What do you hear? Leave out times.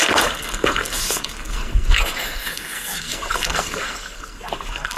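Shallow seawater sloshing and splashing in irregular bursts, with a few sharp clicks.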